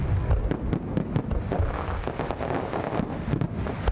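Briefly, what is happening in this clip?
Aerial fireworks display: firework shells bursting one after another, many sharp bangs over a continuous low rumble.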